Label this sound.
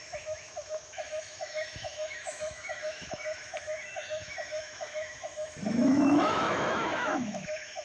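animal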